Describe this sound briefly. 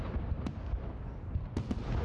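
Aerial firework shells bursting overhead: a string of sharp bangs and cracks, sometimes several close together, over a continuous deep rumble.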